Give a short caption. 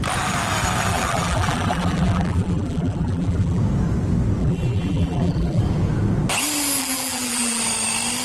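Knocks and handling noise.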